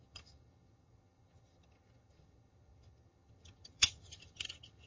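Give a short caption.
Small sharp clicks, taps and light scrapes of a Tomica long cattle-transporter die-cast toy truck being handled, its plastic canopy roof lifted off and clicked back on. The clicks are scattered and irregular.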